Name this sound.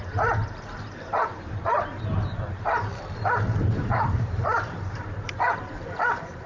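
dog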